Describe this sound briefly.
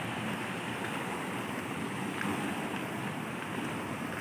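A steady rushing outdoor background noise, with a few light ticks of footsteps on a concrete path.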